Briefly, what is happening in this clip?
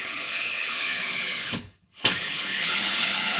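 Cordless drill-driver driving wood screws into pine bench boards, its motor whining steadily.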